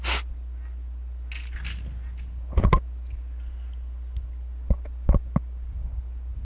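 Computer mouse clicking: a quick cluster of about three sharp clicks about three seconds in, then three more around five seconds in, over a steady low hum. A short hiss comes right at the start.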